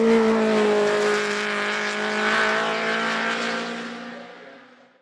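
Race car engine at high revs passing close by, its note dropping slightly in pitch as it goes past, then holding steady as the car pulls away and fades out.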